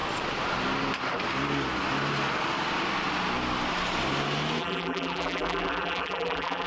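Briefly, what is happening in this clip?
Jeep SUVs driving off-road through mud: the engine runs over a steady wash of tyre and mud noise.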